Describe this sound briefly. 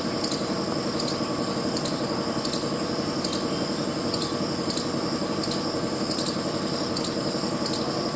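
Insects chirping.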